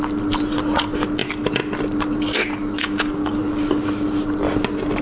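A person biting and chewing a sushi roll close to the microphone, with many short sharp clicks of the mouth. A steady low hum runs underneath.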